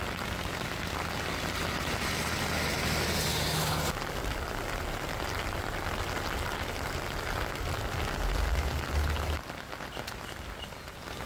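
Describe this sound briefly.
Steady heavy rain falling on a wet road and lawn, an even hiss throughout.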